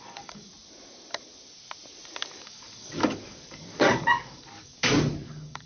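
Steel door of a 1957 Chevy 210 being handled, with a few small clicks and a short squeak, then shut with a thump about four and a half seconds in.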